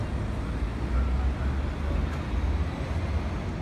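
Low, uneven rumble of city street traffic.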